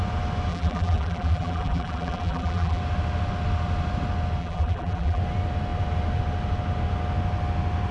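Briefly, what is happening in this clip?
Laser screed machine running steadily as it levels freshly poured concrete: a steady low engine drone with a constant high whine over it.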